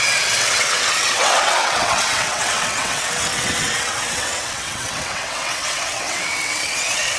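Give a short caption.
Several radio-controlled cars racing on asphalt, their electric motors whining high and rising and falling in pitch as the cars speed up and slow down.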